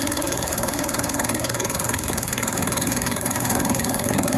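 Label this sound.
wood chipper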